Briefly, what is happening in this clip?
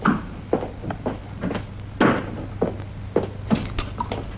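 Hand tools knocking, clicking and scraping irregularly on a wooden window seat as it is worked open.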